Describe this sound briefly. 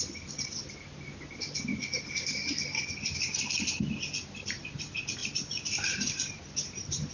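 Curved grooming shears snipping in quick runs through a toy poodle's face fur, faint, in four or so bursts of rapid cuts with short pauses between.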